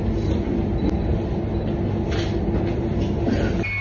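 Steady low rumble of commercial laundrette washing machines and tumble dryers running, which cuts off abruptly near the end.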